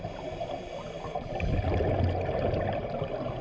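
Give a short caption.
Scuba divers breathing through their regulators, heard underwater.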